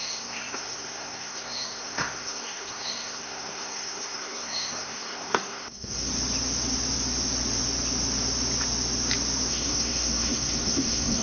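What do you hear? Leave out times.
Forest insects.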